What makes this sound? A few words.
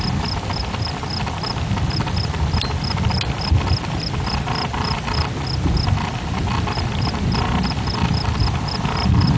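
insect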